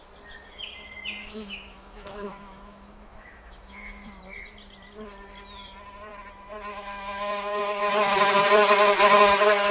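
A buzzing insect in flight, faint at first and growing steadily louder over several seconds before cutting off abruptly near the end, with faint bird chirps in the background during the first half.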